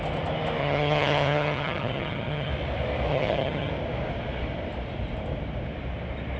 關渡大橋, Tamsui Dist., New Taipei City - Traffic Sound
The Bridge, Traffic Sound
Zoom H4n+Contact Mic